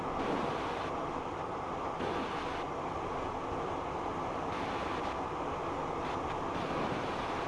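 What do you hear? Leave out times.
Steady in-flight cockpit noise of a Cessna Citation Encore business jet: rushing airflow and the running of its twin turbofan engines, a low even rush with hiss that comes and goes.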